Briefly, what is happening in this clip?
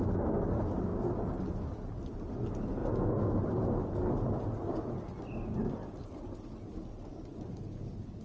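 Thunder.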